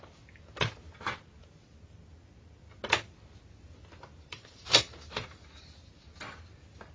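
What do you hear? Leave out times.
Light, scattered clicks and taps of a plastic paper trimmer being handled, its cutting rail and blade carriage knocking as a small paper strip is positioned for trimming. There are about seven separate clicks.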